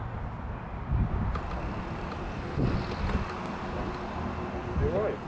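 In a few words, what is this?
speech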